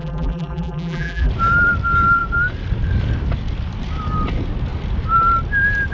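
A person whistling a tune: a string of short, clear notes that step up and down in pitch. Under it, steady wind rumble on the microphone of a moving bicycle.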